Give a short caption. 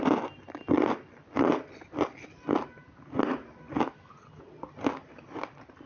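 Close-up crunching and chewing as a person bites into hard white lumps of cream.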